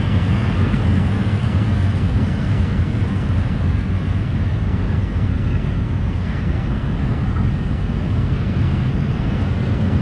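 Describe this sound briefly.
Freight train of open coal wagons rolling past: a steady low rumble of steel wheels on rail.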